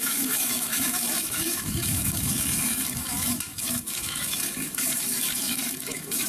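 A jet of water rushing from a fire-hose nozzle and spraying at a target board, a steady hiss that gets louder and lower for a second or so about one and a half seconds in.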